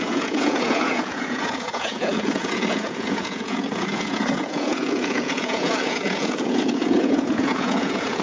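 Sled sliding over frozen river ice as it is towed on a rope, a steady rough scraping noise. Near the end there is a short voice cry.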